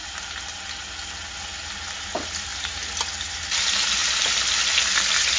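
Mackerel steaks sizzling as they pan-fry in olive oil, a steady frying hiss with a few light clicks, growing suddenly louder about four seconds in.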